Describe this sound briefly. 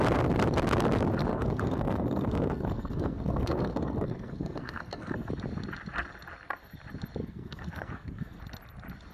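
Mountain bike riding down a rough trail: the rumble and rattle of the bike over stony ground, with many sharp knocks and wind on the action-camera microphone.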